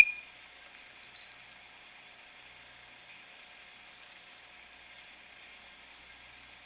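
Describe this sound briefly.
A pure sine wave power inverter being powered up.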